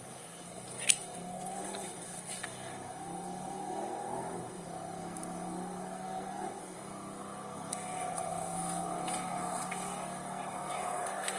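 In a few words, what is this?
motor hum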